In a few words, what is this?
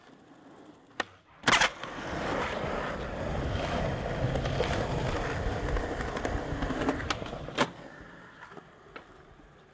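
skateboard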